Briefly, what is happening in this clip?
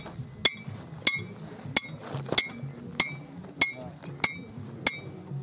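Hammer blows on a metal tent stake, driving it into the ground.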